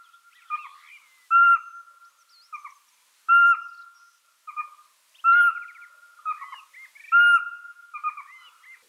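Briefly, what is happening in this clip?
Pygmy owl singing.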